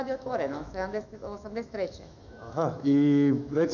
Rijeka, Croatia, Archive - Radio 051 Interview, Vinarija
Radio 051 interviews in the streets of Rijeka in 1994.
Interviews was recorded and conducted by Goggy Walker, cassette tape was digitising by Robert Merlak. Editing and location by Damir Kustić in 2017.
February 1994